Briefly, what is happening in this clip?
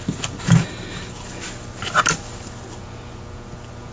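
Scattered small clicks and knocks of hand work on a Rochester 4GC carburetor throttle body: a screwdriver and small screws on the throttle-plate shaft, and metal parts tapped and set down. There are about eight separate clicks.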